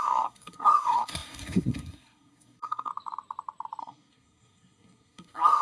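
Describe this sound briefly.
Zebra doves (perkutut) cooing: phrases of rapid staccato notes.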